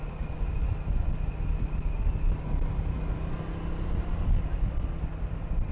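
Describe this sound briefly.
Cruiser motorcycle engine running steadily at cruising speed, heard under heavy wind buffeting on the microphone as the bike rides along.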